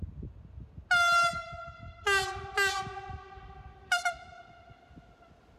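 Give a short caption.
Siemens Vectron electric locomotive horn sounding four blasts.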